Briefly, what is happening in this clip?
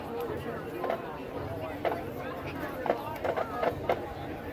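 Spectators in a stadium crowd chatter at a low murmur, with a few faint sharp clicks scattered through it.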